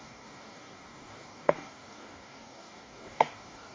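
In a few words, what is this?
stick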